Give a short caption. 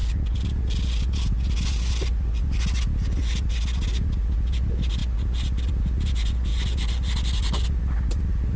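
Charcoal scratching and rubbing across drawing paper in quick, irregular strokes, faint, over a low steady hum.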